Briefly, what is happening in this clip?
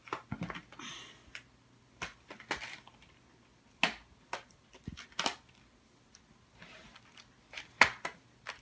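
Stiff foil-covered cardboard party hat being folded and creased hard by hand on a table: scattered sharp clicks, taps and short crinkles.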